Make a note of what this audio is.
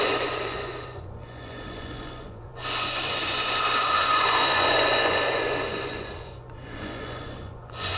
Sound effects > Animals
A snake snoring.